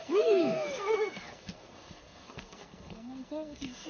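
Human voices: a drawn-out call that rises and falls in pitch, about half a second in, with a second voice overlapping, then quieter talk near the end.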